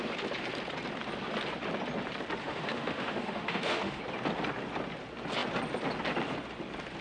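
Horse-drawn vehicle pulling away: a steady clatter of hoofbeats and rolling wheels on a dirt road.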